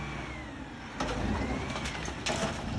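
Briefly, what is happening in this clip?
Front-loader garbage truck's engine running under load as its hydraulic arms lift a dumpster over the cab, with a faint whine that rises and falls.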